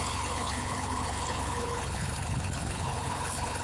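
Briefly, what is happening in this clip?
Farm tractor's diesel engine running steadily at low speed while it pulls a cultivator between rows of cotton.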